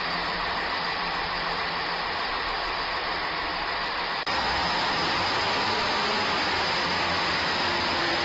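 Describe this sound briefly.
Chiltern Railways diesel multiple unit's engines running loudly beside the platform, a dense steady drone with a low hum.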